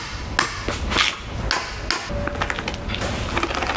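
Hammer striking the sole of a work boot held upside down on a stand: four sharp blows in the first two seconds or so, then lighter clicks and rustling.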